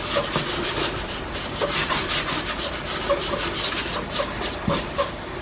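Paintbrush bristles stroking acrylic paint onto paper: a faint, repeated scratchy brushing, one short stroke after another.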